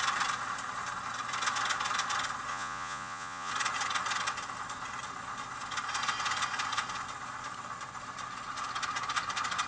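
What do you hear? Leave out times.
Sound decoder of an N-scale Atlas VO1000 diesel switcher model, an ESU LokSound, playing through a tiny 8 x 12 mm speaker.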